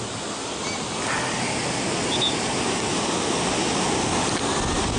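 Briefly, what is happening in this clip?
Steady rushing of wind and surf during a parasail descent toward the beach, with a few faint high chirps.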